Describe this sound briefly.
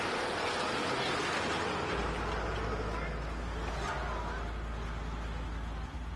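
Motor vehicle running amid street noise.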